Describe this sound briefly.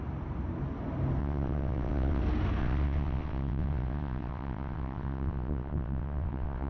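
Street traffic.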